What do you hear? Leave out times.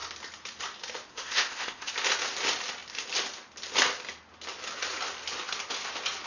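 Paper and plastic packaging being handled and shuffled: irregular rustling and crinkling with sharp clicks and taps.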